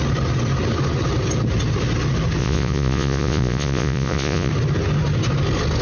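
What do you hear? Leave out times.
A passenger jeepney's diesel engine running steadily, with road and cabin noise, heard from inside the open-sided passenger compartment as a loud, even drone.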